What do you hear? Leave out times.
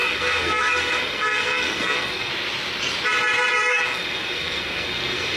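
Vehicle horns honking in groups of short toots.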